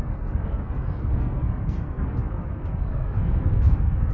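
Wind noise on the microphone and road rumble from an electric scooter ridden at speed, a steady rushing heaviest in the bass.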